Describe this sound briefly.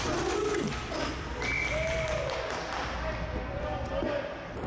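Inline roller hockey game sounds: scattered knocks and clacks of sticks, puck and goalie pads in play, with players' voices calling out across the rink.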